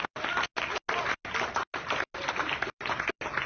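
A small group applauding, the clapping broken up by frequent brief dropouts in the audio.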